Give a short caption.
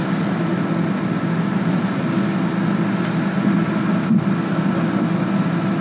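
Steady mechanical hum holding several constant tones.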